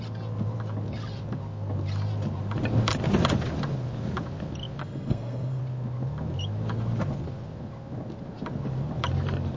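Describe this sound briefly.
Toyota FJ Cruiser's 4.0-litre V6 heard from inside the cabin while driving a rough, muddy track, the engine note stepping up and down with the throttle. Knocks and rattles from the body over the bumps.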